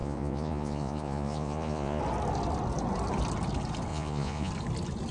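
A man urinating: a steady stream of urine trickling and splashing.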